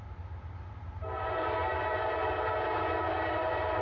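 Norfolk Southern AC44C6M diesel locomotive's multi-chime air horn sounding one long, steady blast of about three seconds that starts about a second in, the train's warning as it approaches a grade crossing.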